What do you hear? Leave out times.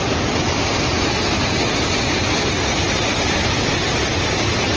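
Small jungle waterfall pouring over rock into a pool.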